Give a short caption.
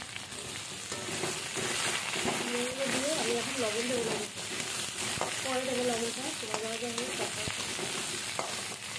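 Potato and gourd pieces sizzling in hot oil in an iron wok, with a few sharp clicks of a metal spatula against the pan.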